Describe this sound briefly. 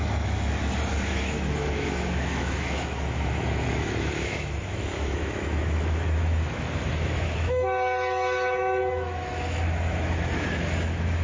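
State Railway of Thailand diesel railcar train approaching slowly, its engine rumbling steadily.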